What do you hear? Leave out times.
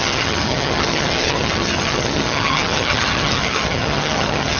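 Freight train's covered grain hopper cars rolling past close by: a steady loud rush of steel wheels on rail, with repeated clicks as the wheels cross the rail joints.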